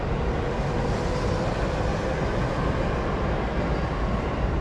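Steady din of a busy station platform at rush hour: a crowd of commuters walking off a JR Musashino Line train standing at the platform with its doors open, over the stopped train's steady low hum.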